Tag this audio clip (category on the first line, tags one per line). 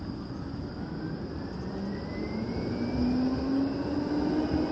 Sound effects > Vehicles
city
Tram
urban